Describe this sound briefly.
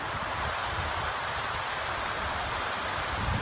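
Steady rush of floodwater pouring over concrete reservoir spillways.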